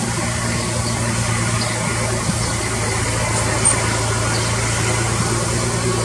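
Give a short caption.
Diesel engine of a loaded 18-wheel truck and trailer running steadily at low revs as it reverses slowly through the field.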